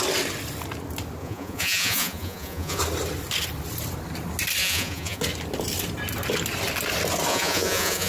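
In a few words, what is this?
cat food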